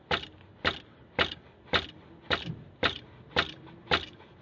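Rubber mallet tapping a 12 mm spanner on a stuck glow plug in a diesel car's auxiliary coolant heater, to shock it loose. The sharp knocks come evenly, about two a second, nine in all.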